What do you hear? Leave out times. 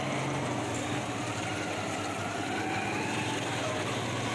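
Petrol pouring from a fuel dispenser's nozzle into a plastic bottle, with the dispenser's pump running steadily.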